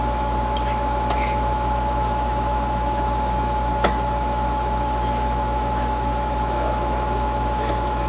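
Electric ice cream maker's motor running steadily with an even hum, churning ice cream in its freezer bowl. A click about three and a half seconds in.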